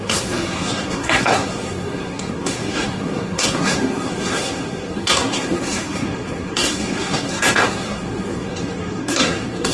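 A spoon stirring chicken curry in a large stainless steel pot, scraping and knocking against the pot at irregular intervals, about ten times, over a steady low hum.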